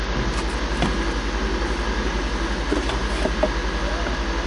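A steady low hum with a slight regular pulsing, and a few faint clicks as the plastic air intake duct is handled and lifted out of the engine bay.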